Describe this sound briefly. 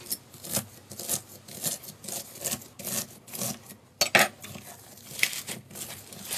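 Slime being stretched, squeezed and pressed by hand.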